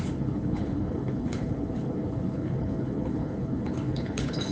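Light clicks and clinks of small objects handled on a table, with a cluster of clicks about four seconds in and one clink that rings briefly.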